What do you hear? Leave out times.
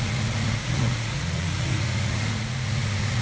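Freshly rebuilt Chrysler Hemi 245 straight-six running steadily at a raised speed, held at about 2,000 rpm to break in the new cam.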